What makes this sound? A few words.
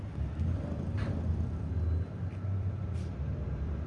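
bus engine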